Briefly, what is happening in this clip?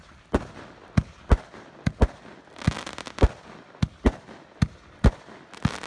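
Aerial fireworks going off.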